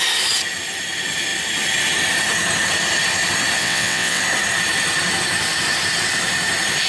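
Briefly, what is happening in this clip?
A 16-speed bandsaw running steadily and cutting a curve through a stack of plywood, a continuous sawing noise with a few brief dips as the feed eases off.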